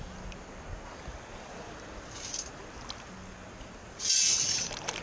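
Underwater metal detector, a Minelab CTX 3030, giving two short faint low tones as its coil is swept over a target still buried in the hole, over a steady hiss of water. About three and a half seconds in, a short loud splash of water.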